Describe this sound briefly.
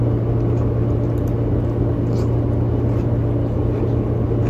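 Mouth sounds of eating spaghetti: chewing, with scattered small clicks of the fork on teeth and plate, over a steady low hum.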